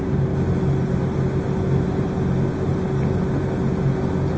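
Steady low electrical or mechanical hum with a faint steady tone above it, over a soft even hiss: room background noise. Nothing stands out over it.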